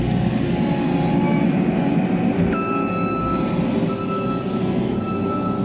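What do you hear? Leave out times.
XCMG XC760K skid steer loader's diesel engine (a YCF3075) running with a steady rumble.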